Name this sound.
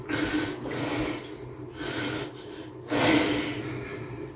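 breathing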